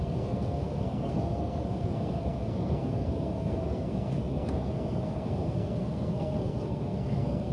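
Diesel railcar running, heard from inside the passenger cabin: a steady rumble of engine and wheels on rail, with a faint whine that slowly drops a little in pitch.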